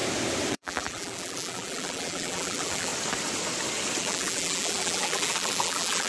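Steady rush of shallow running stream water. It cuts out completely for a moment about half a second in.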